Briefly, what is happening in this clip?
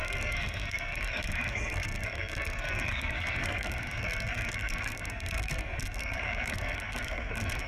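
Dog sled running fast over a packed snow trail: a steady, loud rumble and hiss from the runners on the snow.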